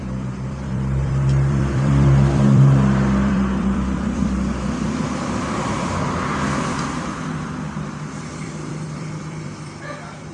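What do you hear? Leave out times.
Road traffic.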